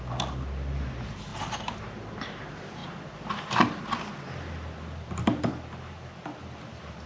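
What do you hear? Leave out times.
Small metal clicks and taps as a piston ring is worked into its groove on a Wiseco two-stroke piston by hand and with needle-nose pliers.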